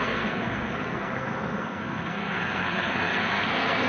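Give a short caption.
Street traffic.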